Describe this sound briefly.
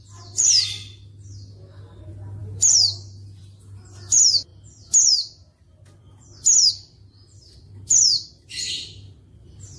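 Female white-eye (pleci) calling.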